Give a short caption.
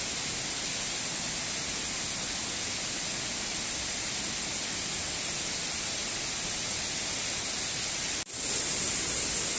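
Steady rushing of a waterfall and cascading water.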